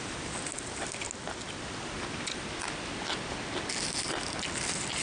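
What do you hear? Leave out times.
Close-up eating sounds.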